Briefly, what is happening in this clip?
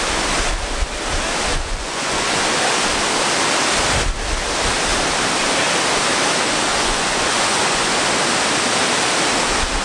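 Whitewater river rushing steadily through a narrow rock gorge.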